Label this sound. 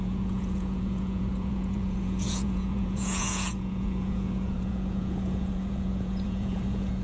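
engine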